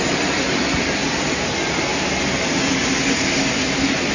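Loud, steady jet turbine noise on an airport ramp: a constant rushing roar with a high, unwavering whine over it.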